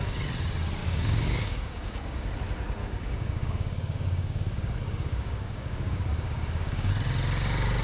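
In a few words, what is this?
motorcycle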